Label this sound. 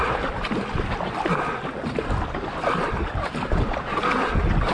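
canoe paddling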